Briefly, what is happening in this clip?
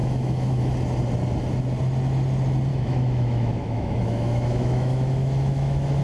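Motorcycle engine running under way, its note climbing and stepping back down in pitch several times as the rider accelerates and changes gear. A steady rush of wind noise lies under it.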